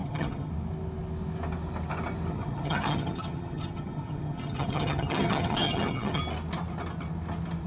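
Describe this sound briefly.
Tata Hitachi tracked excavator's diesel engine running steadily, with irregular clanks and knocks as its hydraulic rock breaker is raised, set down and pushed against broken rock.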